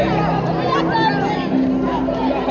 Teenagers being teenagers. Sometimes playing the tuning fork sculptures, which are a sound installation in the big square.
29 September 2022, 19:07